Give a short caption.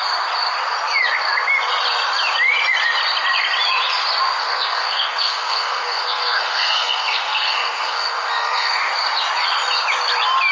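Steady chorus of insects such as crickets.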